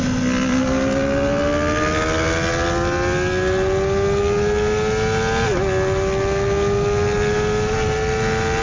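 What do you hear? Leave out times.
Kawasaki ZX-4RR inline-four with a full Yoshimura exhaust under a hard third-gear roll-on.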